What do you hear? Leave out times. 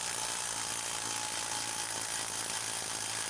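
Craftsman 20V brushless impact driver hammering without a break under heavy load as it backs a large screw out of a wood stump.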